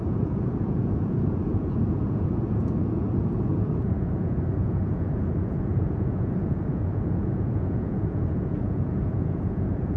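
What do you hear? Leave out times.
Steady cabin noise of an Airbus A330-900neo in flight, an even rush of airflow and engine sound.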